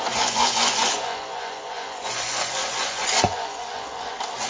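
Chef's Choice Trizor XV electric knife sharpener running with a steady hum while a kitchen knife blade is drawn quickly through its diamond honing slot. Each stroke is a rasping grind about a second long: three strokes, the last near the end, with a sharp click between the second and third. This is the final honing stage, putting a finished edge on the knife.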